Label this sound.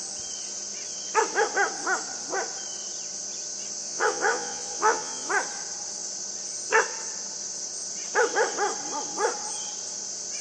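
dog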